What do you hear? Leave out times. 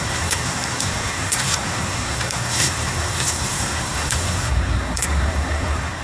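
Scattered sharp clicks and light taps, about ten of them, irregularly spaced.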